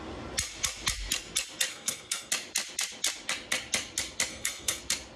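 Ratcheting wrench clicking in an even run of about four to five sharp clicks a second as the bolt on a mini bike's coil-over shock absorber is turned; the clicking stops just before the end.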